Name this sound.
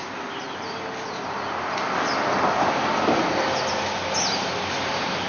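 traffic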